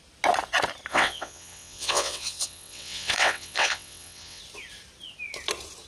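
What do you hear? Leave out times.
Metal spoon clinking and scraping against a metal cooking pot, with cooked mussel shells clattering onto a plate as they are served. The sound comes as irregular clicks and knocks.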